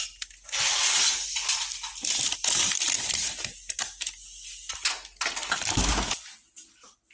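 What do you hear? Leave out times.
Vacuum-sealed plastic packages of beef being handled: irregular bouts of plastic crinkling and knocking, with clinks as they are set on a ceramic plate.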